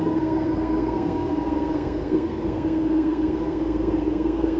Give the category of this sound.
Sound effects > Vehicles